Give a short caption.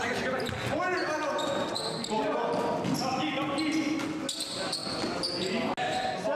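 Basketballs bouncing on a gym floor, with players' voices and calls throughout, echoing in a large gymnasium.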